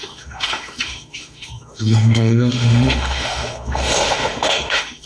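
Dinner-table sounds: a brief spoken word about one and a half seconds in, then soft clatter of hands and spoons on plates, with a couple of sharp clinks of tableware near the end.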